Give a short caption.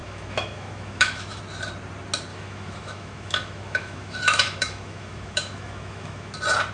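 Steel ladle clinking and scraping against an aluminium saucepan and the rim of a steel kadai as cooked mixed dal is scraped out of the pan into a curry.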